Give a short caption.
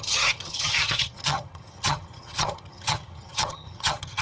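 Kitchen knife cutting a Korean green onion (daepa) on a wooden cutting board.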